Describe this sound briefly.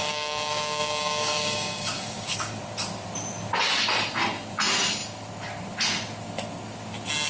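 AC TIG welding arc on aluminum buzzing steadily.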